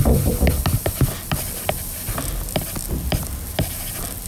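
Stylus tip tapping on a tablet's glass screen during handwriting: a string of small, sharp, irregular clicks, about two or three a second.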